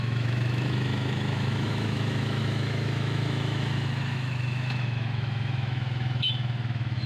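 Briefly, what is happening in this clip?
Motorcycle engine of a tricycle running steadily on the move, heard from inside the sidecar.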